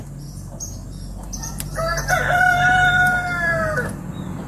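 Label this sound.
rooster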